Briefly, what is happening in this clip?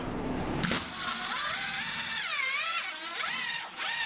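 Power drill driving a screw through an MDF backer board into the wall.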